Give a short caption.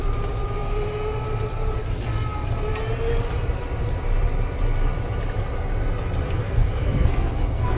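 Golf cart driving: a steady motor whine that drifts slightly in pitch, over a low rumble.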